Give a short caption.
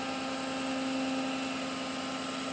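Rollback tow truck running at idle, a steady mechanical hum that holds one pitch throughout.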